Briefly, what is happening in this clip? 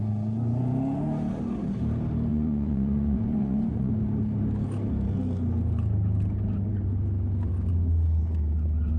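2006 Subaru Impreza WRX STI's turbocharged 2.5-litre flat-four, heard from inside the cabin, pulling hard on an autocross run.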